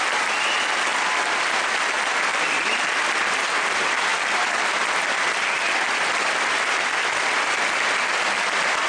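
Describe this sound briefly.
Concert audience applauding steadily after a performance, with a few voices calling out above the clapping.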